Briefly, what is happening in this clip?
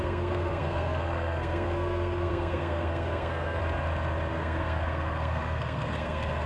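Yamaha ATV's single-cylinder four-stroke engine running under way on a snowy trail, its pitch rising and falling with the throttle.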